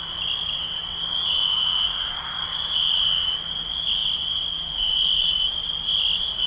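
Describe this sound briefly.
Night chorus of crickets chirping: a continuous high-pitched trill that pulses in regular beats.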